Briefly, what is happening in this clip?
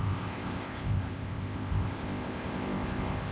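2009 Corvette C6's 6.2-litre LS3 V8 running at idle just after a first start following a long sit.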